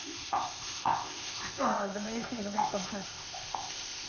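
Kitchen utensils clicking and tapping: three sharp taps in the first second and a couple more later, over a steady hiss. A person's voice sounds briefly in the middle.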